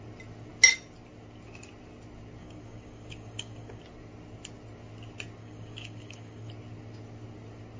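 Tableware clinking on a plate: one sharp, ringing clink about half a second in, then several lighter taps and clicks, over a steady low hum.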